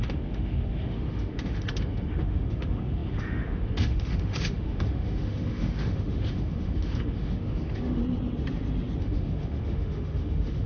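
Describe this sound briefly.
Freight train of tank cars rolling past: a steady low rumble of steel wheels on rail.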